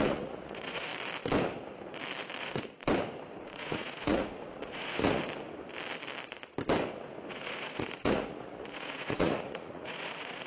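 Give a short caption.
A 99-shot, 1-inch fireworks cake firing.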